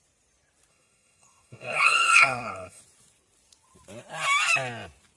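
Rusa deer bleating in distress while a Komodo dragon eats it alive: two loud calls a couple of seconds apart, each about a second long, rising in pitch and then falling away. The second call is harsher.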